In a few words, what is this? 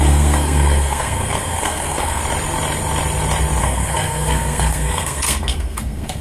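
toy motor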